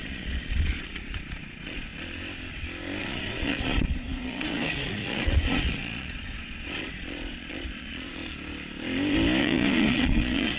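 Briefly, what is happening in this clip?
Dirt bike engine being ridden on a motocross track, revving up and backing off again and again as the throttle opens and closes.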